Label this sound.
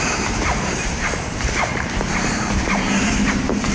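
footsteps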